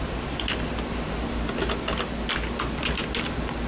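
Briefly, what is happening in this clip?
Computer keyboard being typed on: a few spaced single key presses.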